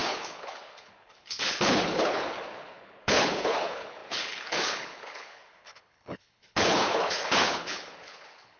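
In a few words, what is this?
rifle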